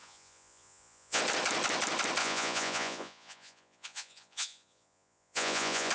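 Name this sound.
gunfire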